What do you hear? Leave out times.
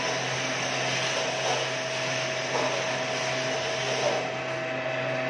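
A 2-ton chain pulley block on a hand-operated travelling crane being worked by its hand chain, the chain rattling and clicking through the block's gearing.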